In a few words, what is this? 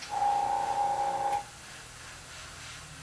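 airbrush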